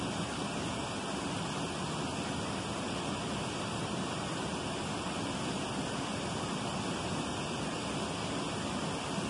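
Steady rush of running river water, an even hiss that holds without breaks.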